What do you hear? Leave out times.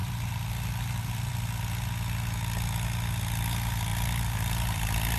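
Vintage Allis-Chalmers tractor engines (a D14 and a CA) running steadily as they work a plowed field, the D14 pulling field drags and the CA a rear blade.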